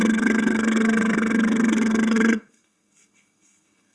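An adult's voice making a long, steady buzzing 'brrr' noise on one pitch, which cuts off suddenly about two and a half seconds in. After that there are only faint small sounds near silence.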